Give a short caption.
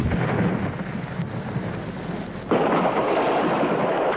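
Battlefield explosions.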